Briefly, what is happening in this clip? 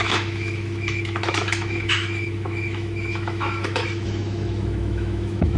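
Steady low electrical hum of a running kitchen appliance.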